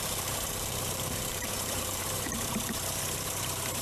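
Boat's outboard motor running steadily at trolling idle, with water sloshing around the landing net and a couple of short splashy sounds about two and a half to three seconds in.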